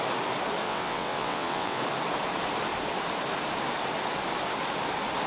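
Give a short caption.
A shallow river rushing steadily, with water spilling over a low barrier of rocks and black plastic sheeting.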